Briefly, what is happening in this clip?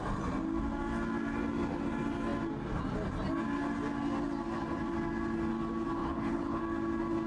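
A train's multi-note whistle sounding long blasts.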